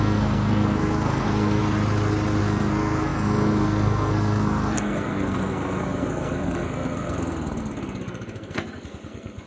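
Southern States riding lawn mower's engine running steadily, then a click about halfway through. After the click the engine slows and winds down, its firing pulses spacing out as it dies away.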